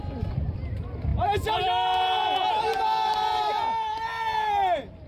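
Several people shouting long, drawn-out cheers of encouragement to a rowing crew, several voices held and overlapping. The shouts are quieter at first and loudest from about one and a half seconds in, breaking off shortly before the end.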